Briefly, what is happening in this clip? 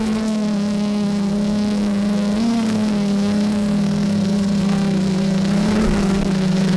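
Quadcopter drone's motors and propellers humming steadily, the pitch wobbling slightly as it manoeuvres.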